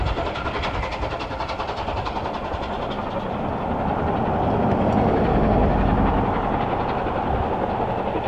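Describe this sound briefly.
A steam train running along the line.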